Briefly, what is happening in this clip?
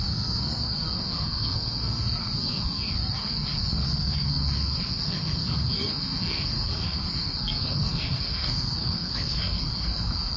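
Steady, unbroken chorus of insects.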